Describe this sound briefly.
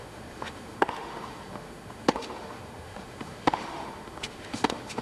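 A tennis rally on a hard court.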